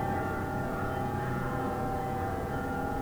ул. Красная, Краснодар, Краснодарский край, Россия - ringing of church bells at Orthodox military cathedral of St. Alexander Nevsky